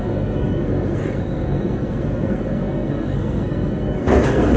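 Steady low rumble of an MRT train running, heard from inside the carriage. About four seconds in, a sudden, louder rushing noise joins and holds.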